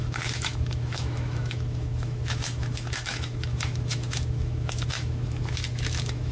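Foil wrapper of a Pokémon booster pack crinkling and crackling as fingers slowly pull its crimped seal apart: a string of irregular sharp crinkles over a steady low hum.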